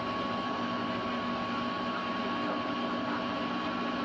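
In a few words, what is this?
blower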